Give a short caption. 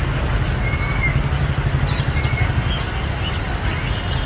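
A steady low rumble.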